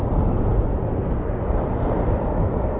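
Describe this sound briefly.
Gusty wind rumbling on the microphone over the distant noise of a twin-engine wide-body jet airliner landing.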